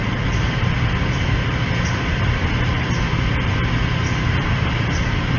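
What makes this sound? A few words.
machine hum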